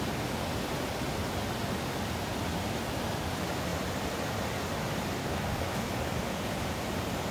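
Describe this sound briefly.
Waterfall's steady rush of falling water.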